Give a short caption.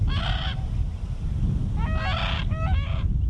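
Brolgas calling: repeated calls in short runs of a few notes each, with pauses between the runs. A steady low wind rumble on the microphone runs under the calls.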